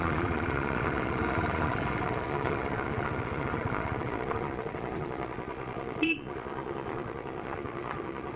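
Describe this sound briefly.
Royal Enfield motorcycle engine running steadily while being ridden, heard from the rider's seat.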